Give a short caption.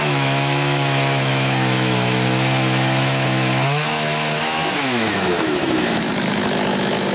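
Chainsaw cutting into a dead white pine trunk to make the hinge for a felling cut: the engine runs at high revs.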